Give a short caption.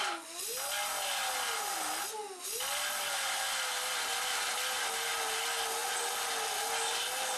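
Electric angle grinder cutting steel, its whine sagging and wavering as the disc bites.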